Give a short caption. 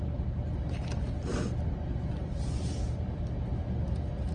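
Hands handling a diamond painting canvas on a wooden table.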